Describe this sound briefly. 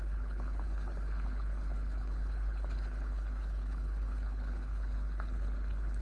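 A hot iron ball sizzling steadily among popcorn kernels in a glass beaker, with scattered faint crackles, over a steady low hum.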